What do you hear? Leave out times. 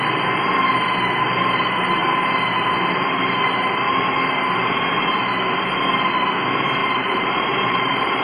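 Nerolac hand-held electric wall sander running steadily while its sanding pad is worked over a dried putty wall to polish it. The motor gives a constant high whine over a rough sanding hiss.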